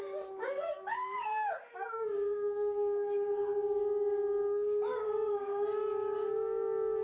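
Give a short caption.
A wolf and a man howling together.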